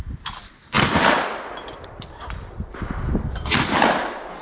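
Two shotgun shots fired at a clay target, about three seconds apart, each trailing off in a long echo.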